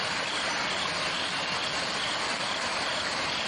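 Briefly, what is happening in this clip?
Outdoor insect chorus: a steady high trilling hiss.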